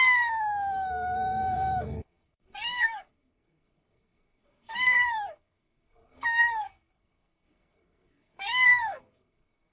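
A domestic cat meowing: one long drawn-out meow, then four short meows a second or two apart, each rising and then falling in pitch.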